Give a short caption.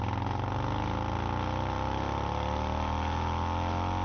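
Harley-Davidson Breakout's V-twin engine running on a dynamometer.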